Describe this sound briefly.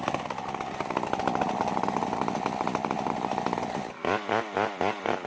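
Homemade Stihl 070-type two-stroke chainsaw running steadily.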